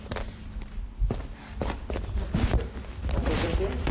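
Scattered footsteps and knocks on a hard studio floor, mixed with handling bumps from the phone being moved about; the loudest knock comes near the end.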